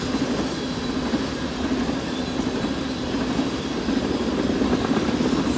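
Freight train tank cars rolling past close by at speed: a steady rumble and rattle of steel wheels on the rails, swelling a little near the end.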